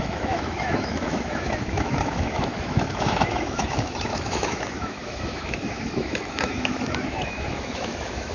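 Outdoor background noise with indistinct voices of people some way off and a few faint clicks; no single source stands out.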